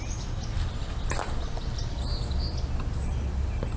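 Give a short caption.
Birds chirping and calling.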